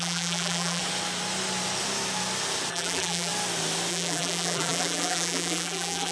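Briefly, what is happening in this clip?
International Harvester hot farm pulling tractor's 466-cubic-inch turbocharged diesel, loud under full load as it pulls the sled.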